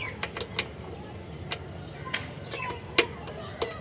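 Caged parakeets at a seed bowl: about seven sharp clicks, scattered and irregular, the loudest a little after three seconds in, with a few faint short chirps.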